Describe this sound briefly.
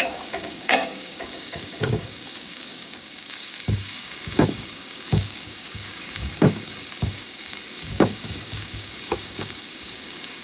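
Diced vegetables sizzling steadily in a cast-iron pan on a camp stove, with a wooden spatula scraping and knocking against the pan as they are stirred. In the later part, sharp taps of a knife cutting through onto a plastic cutting board.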